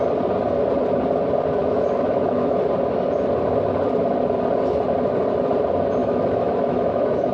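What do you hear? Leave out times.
LG front-loading washing machine running with water and suds in the drum, a steady drone.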